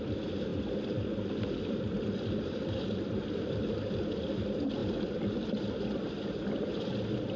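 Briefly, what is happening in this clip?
Water running steadily, with scattered sharp pops.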